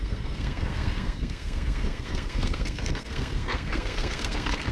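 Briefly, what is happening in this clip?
Wind buffeting the microphone of a camera riding a mountain bike on a fast descent, over the tyres rolling on a dirt trail. Short knocks and rattles of the bike over bumps come through here and there.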